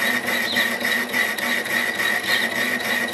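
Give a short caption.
Sieg SC3 mini lathe boring out an aluminium steam-engine cylinder at 200 RPM on power feed.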